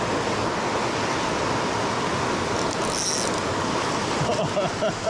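Steady rushing of river water, with a voice coming in near the end.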